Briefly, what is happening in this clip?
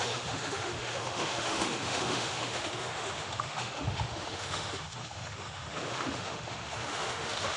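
Small sea waves lapping and washing against the shore, a continuous rushing noise that swells and eases gently, with a faint steady low hum underneath.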